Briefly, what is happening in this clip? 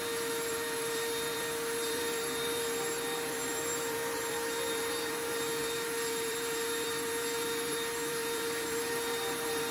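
Small handheld rotary tool with a diamond drill bit running steadily while drilling through a piece of sea glass. A constant motor whine with a grinding hiss.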